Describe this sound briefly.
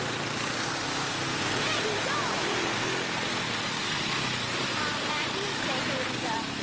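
ATV engine running steadily as the quad is ridden through mud. Short voices call out over it.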